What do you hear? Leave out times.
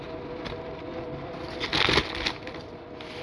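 Paper fast-food wrapper crinkling and rustling as it is handled.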